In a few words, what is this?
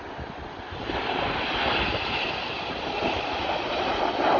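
jet aircraft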